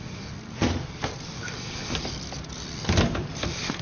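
BMX bike riding on skatepark concrete and ledges: several sharp knocks from the bike's wheels and frame striking the ground and boxes, the loudest about three seconds in, over a steady low rumble.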